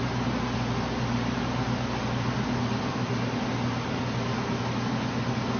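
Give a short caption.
A steady mechanical hum and whir, like a motor or fan running.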